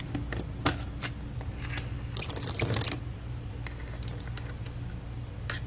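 Scattered light clicks and taps of small hand tools and plastic and metal parts as the power-button board is worked loose and lifted out of an opened Dell laptop, with a busier run of clicks about halfway through.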